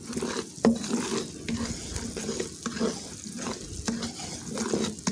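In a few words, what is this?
frying food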